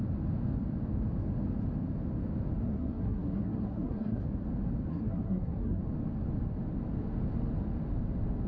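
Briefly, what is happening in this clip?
Cabin noise of an Airbus A320 landing: steady engine and airflow noise on final approach.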